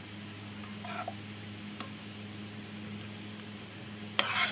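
A metal ladle spooning syrupy amra pickle into a white bowl. There is a brief wet scrape about a second in, a faint click near two seconds, and a sharp clink followed by half a second of wet splashing near the end, all over a steady low electrical hum.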